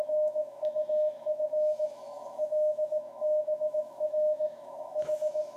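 Morse code (CW) on the 40-metre band from the shortwave transceiver: a single steady beep keyed on and off in dots and dashes over a narrow band of receiver hiss. A short knock about five seconds in.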